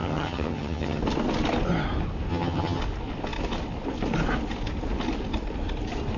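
Forme electric mountain bike rolling along a dirt singletrack: steady tyre noise and a low rumble, with frequent small rattles and clicks from the bike over the bumpy ground.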